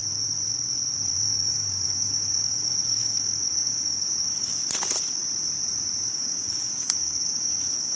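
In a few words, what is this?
insects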